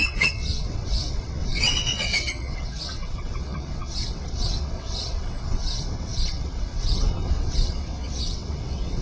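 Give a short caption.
Bald eagles calling at the nest: a near-fledging eaglet and its parent give series of high, rapid, chittering piping notes, in several loud bursts with steadier repeated chirps between.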